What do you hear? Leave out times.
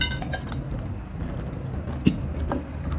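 Bites into dry, crispy Mamee Monster noodle snack, crunching a few times in scattered crackles.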